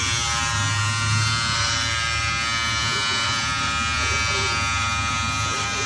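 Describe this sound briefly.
Nova electric trimmer buzzing steadily as it cuts beard and hair.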